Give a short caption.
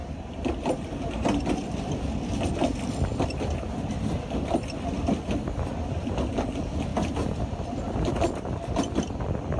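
Steam train hauled by a 1913 American-built locomotive running along the line, heard from a carriage.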